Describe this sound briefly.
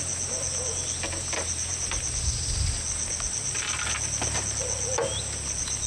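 Insects trilling in a steady, high, fast-pulsing chorus.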